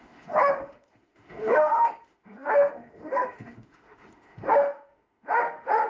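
A large shepherd-type dog barking repeatedly, about six barks spaced roughly a second apart.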